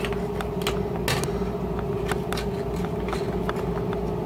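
Fingers and fingernails clicking and tapping on a small plastic cosmetic container while prying at it to get it open, with one sharper click a little over a second in. A steady hum runs underneath.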